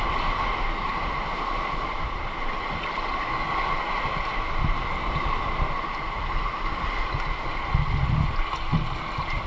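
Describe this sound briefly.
Shallow sea water sloshing and lapping around a wading person, with wind buffeting the microphone in low rumbles and a steady hum underneath.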